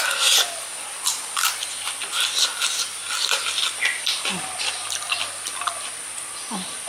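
Close-up eating of crisp kedondong (ambarella) fruit: a crunchy bite at the start, then chewing with many small wet clicks and smacks of the mouth.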